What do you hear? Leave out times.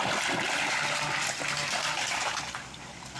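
Ducks splashing in a shallow puddle, one beating its wings in the water.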